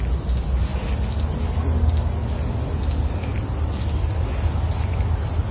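A steady, high-pitched insect chorus that swells and fades slightly, over a low rumble.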